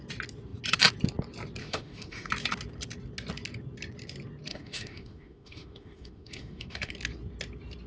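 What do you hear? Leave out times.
Hand tools working on engine-cover bolts: irregular sharp metallic clicks and clinks.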